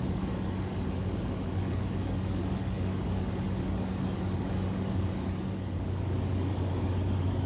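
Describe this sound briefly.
Cessna 208 Caravan floatplane's turboprop engine and propeller running steadily at climb power, heard from inside the cabin as a loud, even drone.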